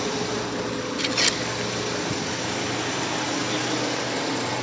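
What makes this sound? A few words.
machine hum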